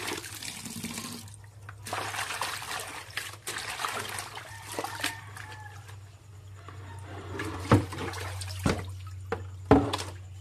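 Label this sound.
running water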